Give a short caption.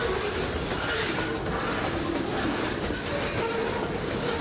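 Freight cars rolling past close by: a steady rumble of steel wheels on rail, with the clickety-clack of wheels clicking over rail joints.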